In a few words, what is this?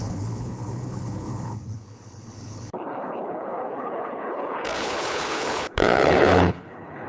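rotary cannon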